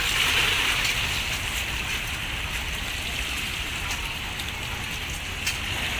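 Steady harbour water sloshing and lapping against the dock, under a low continuous rumble.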